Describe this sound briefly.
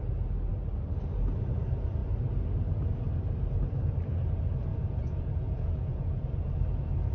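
Steady low rumble of a semi-truck's diesel engine and tyres on the road at highway speed, heard from inside the cab.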